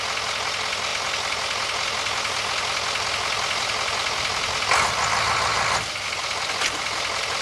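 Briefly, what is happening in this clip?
Material handler bucket truck's engine running steadily, powering the boom hydraulics while the boom and lift arm are positioned.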